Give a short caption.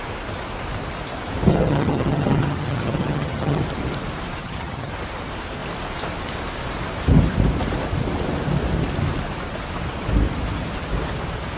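Steady rain with thunder rumbling in the background.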